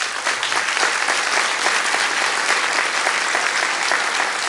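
Audience applauding: many people clapping, breaking out suddenly and holding at an even level.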